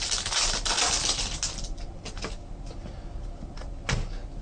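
Foil trading-card pack wrapper being torn open and crinkled, with three sharp crackles in the first second. Quieter rustling of cards being handled follows, with a short tap a little after four seconds.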